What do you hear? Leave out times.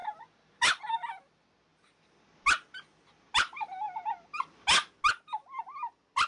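French bulldog barking and yipping in a string of sharp outbursts, about a dozen, several drawn out into wavering whines and howls.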